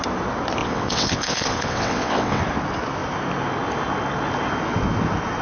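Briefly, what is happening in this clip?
Steady outdoor background rumble.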